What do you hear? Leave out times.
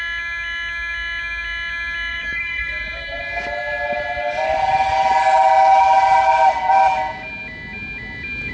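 Level crossing alarm sounding steadily, the alarm the uploader calls faulty.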